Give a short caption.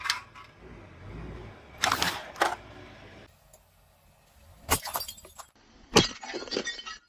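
A car tyre rolling over and crushing soft and crunchy objects: a string of short cracks, crunches, squelches and sharp pops. The pops come from balloons bursting. The segments are split by sudden cuts to silence.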